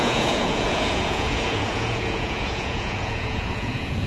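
Airbus A320-family twin-jet airliner passing low on final approach, its jet engine noise a steady hum and hiss that slowly fades as it moves away toward touchdown.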